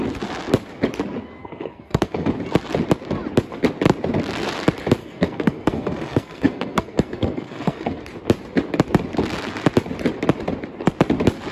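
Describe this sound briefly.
Fireworks bursting close overhead in quick succession.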